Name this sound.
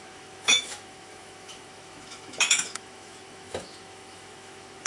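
cups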